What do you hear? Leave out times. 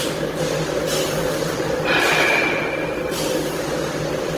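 Steady hum of a Mitsubishi fiber laser cutting machine running.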